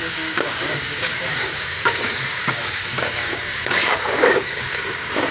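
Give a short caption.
Beef pieces in spice paste sizzling as they fry in a large metal pot, while a metal ladle stirs them, scraping and clinking against the pot at irregular moments.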